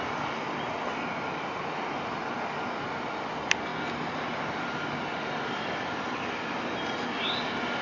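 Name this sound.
city ambience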